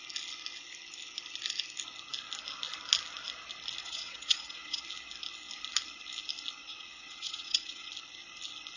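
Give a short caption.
Makita cordless drill spinning a glass jar of gravel and small metal parts as a homemade tumbler, the stones and parts rattling and clicking against the glass, tumbling the rusty parts clean.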